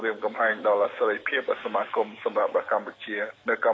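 Speech only: a voice talking continuously in Khmer, with the thin, narrow sound of a radio broadcast.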